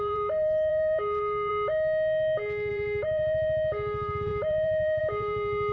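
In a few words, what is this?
level crossing alarm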